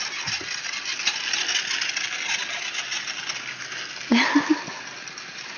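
Small battery-powered toy train running around a plastic track loop, its motor and gears whirring with fine rapid clicking of the wheels on the track. A short voice sound breaks in a little over four seconds in.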